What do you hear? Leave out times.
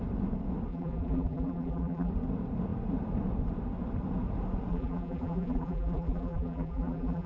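Wind rushing over an action camera's microphone on a road bike riding at about 30 mph, a steady, heavy roar.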